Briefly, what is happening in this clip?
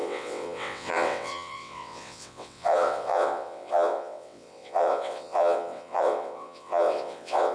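Large pit bull-type dog barking repeatedly: a pair of barks, a pause with one more.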